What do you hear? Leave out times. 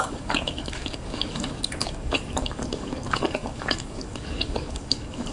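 Close-miked chewing and biting of fruit-shaped sweets, with frequent small mouth clicks and smacks scattered throughout.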